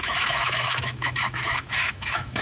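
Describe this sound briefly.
Paintbrush stirring acrylic paint in a well of a plastic egg-carton palette, mixing yellow and blue into green: a faint, scratchy rubbing with many light taps of the brush against the carton.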